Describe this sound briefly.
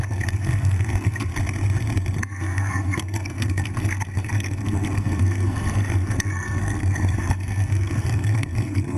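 Mountain bike ridden along a dirt trail, heard as a loud steady low rumble of wind buffeting the GoPro's microphone, mixed with tyre and trail noise.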